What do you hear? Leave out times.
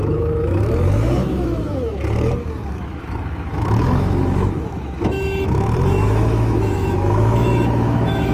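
A JCB 3DX Xtra backhoe loader's diesel engine running loud under load as the machine works and drives on loose soil.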